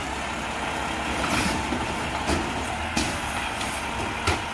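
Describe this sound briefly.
Automated side-loader garbage truck running with a steady low engine drone while its lift arm raises a wheeled trash cart, tips it over the hopper and sets it back down. A series of sharp bangs and clatters comes from the cart and its load.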